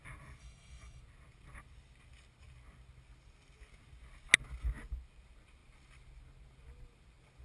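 Toyota FJ Cruiser's 4.0-litre V6 running low and steady as the 4x4 crawls over rock. About four and a half seconds in comes one sharp crack, then a few low thuds, as the truck knocks against the rock.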